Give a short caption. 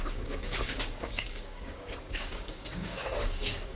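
Eating rice and curry by hand: fingers mixing food on a steel plate, chewing and mouth clicks.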